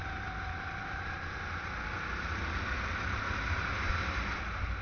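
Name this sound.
kart engine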